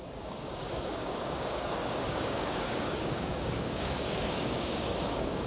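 Rushing water noise, without tones or rhythm, swelling up over about the first second and then holding steady.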